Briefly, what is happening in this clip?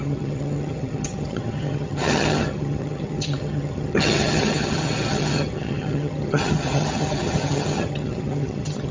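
A person eating instant noodles.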